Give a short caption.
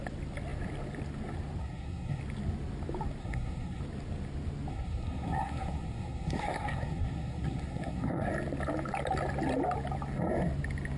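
Muffled sound of a camera held just under the sea surface.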